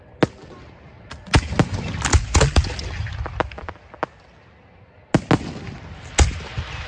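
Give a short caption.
Aerial fireworks display shells fired from mortar tubes.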